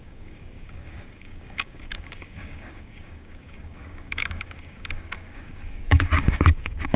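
Wind rumbling on a GoPro Hero2's microphone, with a cluster of sharp knocks and scrapes in the last couple of seconds that become the loudest sounds.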